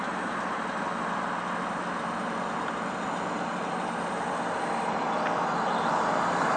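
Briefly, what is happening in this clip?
Truck-mounted Kesla timber crane loading logs: the truck engine and crane hydraulics run steadily.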